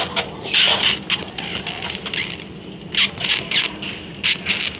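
Short scratching and scraping sounds in quick clusters of two to four, roughly every second, as kittens shift about and scratch in a wire cage.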